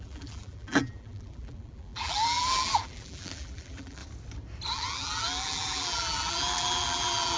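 Cordless drill driving one-inch lag bolts through a steel bracket into a log: a short run about two seconds in, then a longer run from about four and a half seconds in whose motor pitch sags and wavers as the bolt bites. A sharp click comes about a second in.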